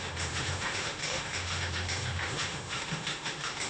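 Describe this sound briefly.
Plastic K'NEX gears, rods and connectors clicking and rattling irregularly as the crank fan model is turned by hand, with a few louder clacks standing out.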